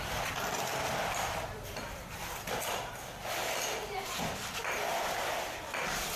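A straightedge scraping across a wet cement screed floor as it is drawn over the surface to level it, in repeated strokes about once a second.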